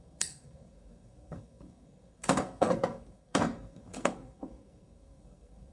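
A sharp snip of a micro nipper cutting a jumper wire lead, followed by several small clicks and taps of fingers handling a plastic solderless breadboard.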